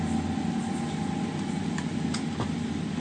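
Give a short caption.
A steady low engine drone, like a motor vehicle running.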